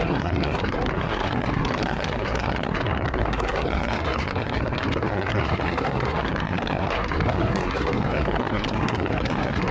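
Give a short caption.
Strong wind buffeting the microphone in a steady, unbroken rush, over rough sea breaking against rocky shore.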